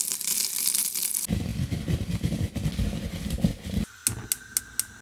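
Mixed seeds handled and crushed in a fist. First a hiss of rattling seeds, then a stretch of deeper, rough crunching, then a few sharp clicks before the sound cuts off abruptly.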